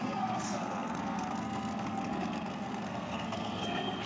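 A burnout car's engine idling with an even, pulsing beat after its burnout, with a voice over it.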